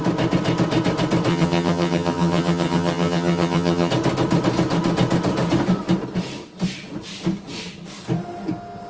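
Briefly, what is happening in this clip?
CNY E900 computerized embroidery machine stitching a design, its needle running in a rapid, even rhythm.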